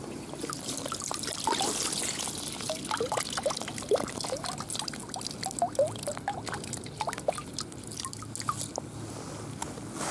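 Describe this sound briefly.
Shallow water sloshing and trickling in irregular splashes, the sound of wading and sweeping a hand net through a ditch. A low steady hum runs underneath.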